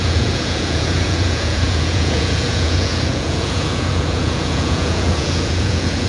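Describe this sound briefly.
Steady low rumble of city street noise: distant traffic and urban hum, with no distinct single events.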